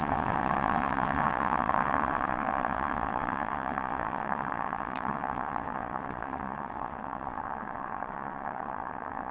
Berlin: Vermessungspunkt Maybachufer / Bürknerstraße - Klangvermessung Kreuzkölln ::: 22.02.2013 ::: 02:47